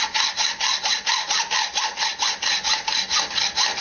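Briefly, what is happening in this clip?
Hand hacksaw cutting through a 12-gauge shotgun barrel held in a bench vise, in quick, even back-and-forth strokes of the blade on metal.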